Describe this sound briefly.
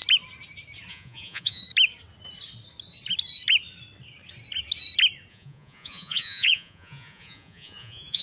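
Ashy tailorbird singing steadily.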